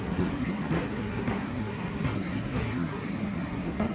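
Shatabdi Express passenger coaches rolling past on the track, a steady rumble with the wheels clicking over rail joints about every half second.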